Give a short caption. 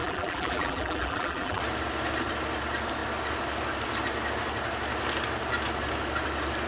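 Truck driving at speed, its diesel engine and road noise heard as a steady, loud rumble from inside the cab.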